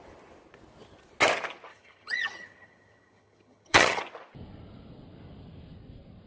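Firecrackers going off in two sharp, loud bangs about two and a half seconds apart, with a short high squeal that swoops up and down between them.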